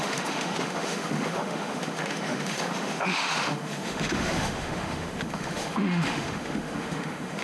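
Water sloshing against a stand-up paddleboard with wind on the microphone, broken twice, about three and five and a half seconds in, by a short wordless voice sound from the angler straining against a hooked fish.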